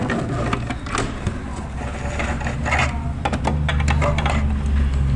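Scattered light mechanical clicks and rattles from handling a domestic sewing machine once its stitching has stopped, with a run of quick clicks near the middle, over a faint low hum.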